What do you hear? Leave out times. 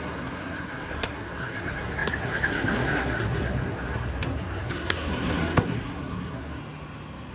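Heavy knife chopping into a palm fruit's husk.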